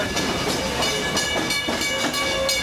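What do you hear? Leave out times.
Narrow-gauge steam train running, with several steady high squealing tones and many quick clicks from the moving cars.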